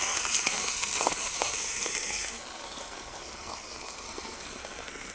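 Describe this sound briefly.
Water gushing from a white plastic irrigation pipe outlet into a muddy field channel, a loud steady rush.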